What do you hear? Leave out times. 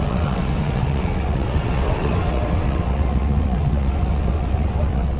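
Volvo B9TL double-decker bus's six-cylinder diesel engine running steadily under way, heard from the upper deck over road and traffic noise.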